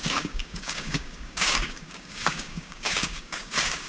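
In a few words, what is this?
footsteps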